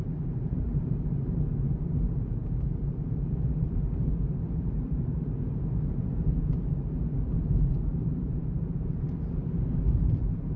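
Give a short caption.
Car driving along a paved road, heard from inside the cabin: a steady low rumble of tyre and road noise, with a few faint clicks.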